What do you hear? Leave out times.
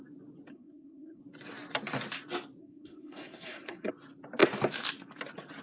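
Pages of a LEGO instruction booklet being turned and handled: scattered soft paper rustles and a few small taps at irregular moments, over a faint steady hum.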